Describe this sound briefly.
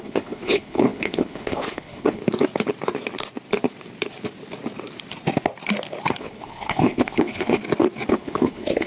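A person biting and chewing crumbly shortbread cookies with chocolate paste: dense, irregular crunching and crackling clicks.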